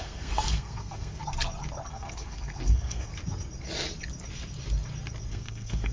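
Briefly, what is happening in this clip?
People eating grilled fish with their hands, picking the flesh apart on banana leaves and chewing, with a few soft knocks on the table.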